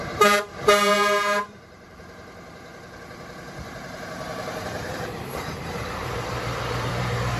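A truck's air horn sounds twice, a short toot and then a longer blast. After it the truck's diesel engine is heard as a low rumble that grows louder as the truck comes closer.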